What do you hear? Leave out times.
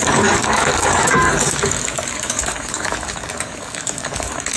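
Beaten eggs frying in a nonstick pan, a steady sizzle, with several louder spells.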